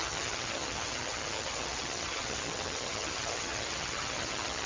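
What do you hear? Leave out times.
Steady rush of falling water from a waterfall, an even hiss with no change in level.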